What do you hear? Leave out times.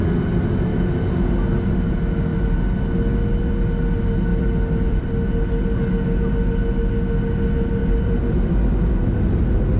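Cabin noise over the wing of a Boeing 737-700 taxiing, its CFM56-7B jet engines running with a steady hum and whine.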